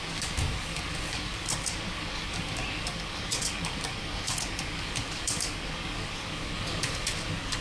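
Typing on a laptop keyboard: irregular key clicks, some in quick runs, with short pauses between.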